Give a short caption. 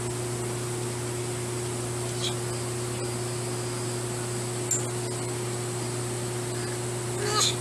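Steady low hum throughout.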